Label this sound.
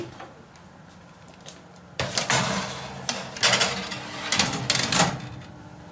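baking tray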